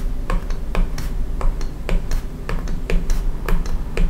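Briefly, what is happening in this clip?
Stylus tip tapping and scratching on a drawing tablet as short arrows are drawn one after another.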